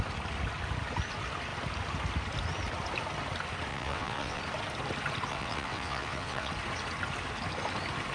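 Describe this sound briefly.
Shallow creek water running and trickling over rocks, a steady rushing sound.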